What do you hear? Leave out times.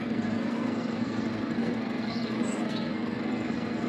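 Steady low drone of an idling lorry diesel engine, with a few faint bird chirps.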